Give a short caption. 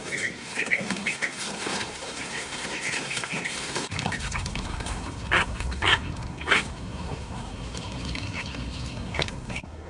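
Young Indian runner ducks calling.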